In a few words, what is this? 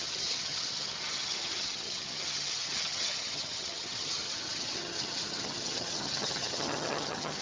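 wind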